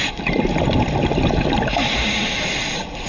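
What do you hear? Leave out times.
Scuba diver breathing through a regulator underwater.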